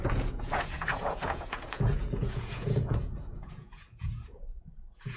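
Paper rustling and crinkling as a large paper wall calendar is handled. It is busiest in the first three seconds, then turns fainter, with one short rustle near the end.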